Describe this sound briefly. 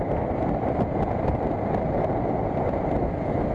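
Suzuki DR 600's single-cylinder four-stroke engine running at a steady cruise, mixed with wind and road rush on the bike-mounted camera.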